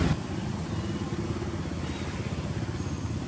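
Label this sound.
engine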